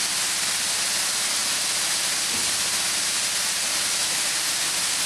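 Vertical form-fill-seal packaging machine running: a steady hiss with a low hum beneath, no separate strokes standing out.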